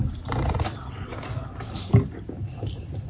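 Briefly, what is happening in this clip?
Crispy fried chicken being eaten: irregular crunchy bites and chewing, with brief crackles scattered throughout.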